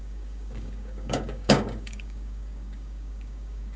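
Two short knocks about a third of a second apart, the second louder, as craft materials or a tool are handled and set down on a desk, over a steady low electrical hum.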